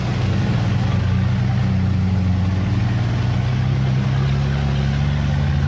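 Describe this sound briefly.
Off-road vehicle's engine running at low revs while driving slowly over a rough dirt track, heard from inside the cabin: a steady low drone with small changes in pitch over a background of rumbling noise.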